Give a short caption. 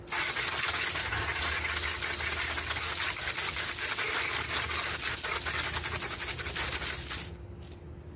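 Garden hose spray nozzle jetting water onto the plastic front grille of a window air conditioner and the concrete around it, rinsing off cleaner. The rush of spray is squeezed on and off in long spells with short pauses between.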